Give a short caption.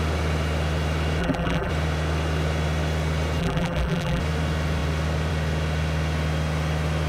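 An engine running steadily at idle, a low even hum over faint street background noise.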